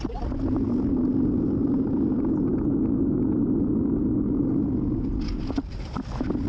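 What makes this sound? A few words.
wind noise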